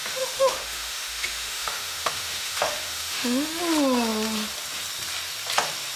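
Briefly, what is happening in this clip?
Wooden spatula stirring a chunky vegetable-and-bean chili in a frying pan, the food sizzling as it is turned, with scattered taps and scrapes of the spatula on the pan.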